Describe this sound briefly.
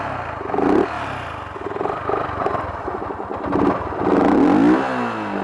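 Yamaha R15 V2's single-cylinder four-stroke engine, through a loud exhaust, revved in about six sharp throttle blips while standing, each rising and falling back.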